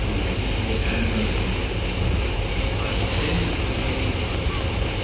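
Low steady rumble of a distant Class 153 diesel railcar's engine, with wind noise on the microphone over it.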